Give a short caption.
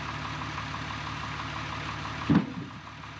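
Tractor engine idling steadily, with several heavy thuds as firewood rounds are dropped into the loader's steel bucket.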